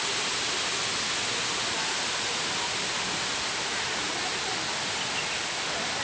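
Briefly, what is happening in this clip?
Steady rushing noise of a high waterfall pouring into a rocky pool.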